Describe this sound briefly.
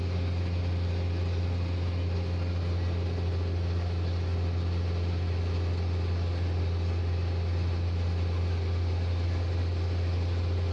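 Steady drone of a minibus cruising at highway speed, heard from inside the cabin: engine and road noise under a strong, constant deep hum.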